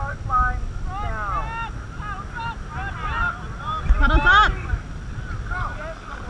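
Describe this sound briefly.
Many people shouting short, sharp calls one after another during a dragon boat race, over a steady low rumble of wind and water. A few dull thumps come through.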